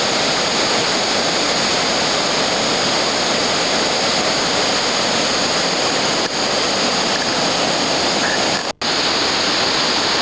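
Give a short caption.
Whitewater river rapids rushing, a loud, steady noise of fast water over rocks.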